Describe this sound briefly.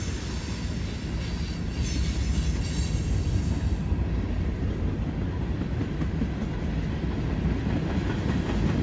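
CN freight train of tank cars, gondolas and autoracks rolling past through a curve, with a steady wheel-on-rail rumble and clatter.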